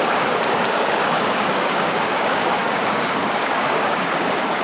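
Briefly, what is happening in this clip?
Blackstone River flowing past, a steady rush of water over its rippled current.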